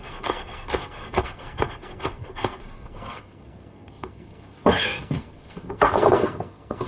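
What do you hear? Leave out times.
Chef's knife finely dicing a red chilli on a wooden cutting board.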